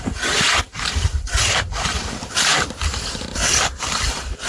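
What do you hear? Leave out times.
Hand saw cutting through sea ice.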